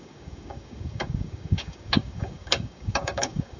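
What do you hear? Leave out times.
Ratchet wrench clicking in short irregular strokes as a bolt on a lawnmower carburetor is turned.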